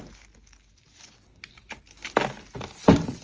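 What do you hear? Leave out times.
Snap-off utility knife blade scraping the crust off a large lump of dry clay in irregular strokes, with crumbs crackling off and a few sharp cracks.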